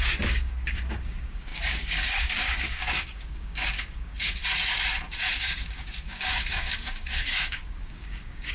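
Irregular bursts of dry rustling and scratching, like packaging or a bag being handled, over a faint steady low hum.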